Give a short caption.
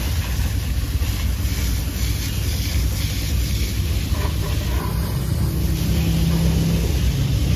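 A jet of water from a washing hose spraying and splashing over a motorcycle's bodywork, wheel and engine: a steady hiss, with a steady low hum underneath.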